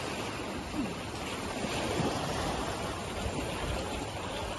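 Small waves washing onto a sandy beach: a steady surf noise.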